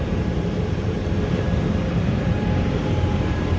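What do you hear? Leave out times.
Steady rumble of a Boeing 787-8 airliner cabin.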